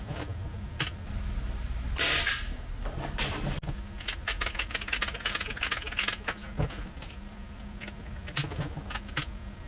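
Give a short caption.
Two sharp reports from a moderated .177 multi-pump air rifle.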